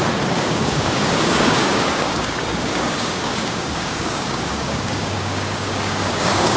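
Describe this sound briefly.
Sea surf breaking and washing over shoreline rocks.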